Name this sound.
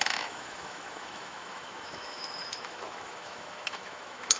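clicks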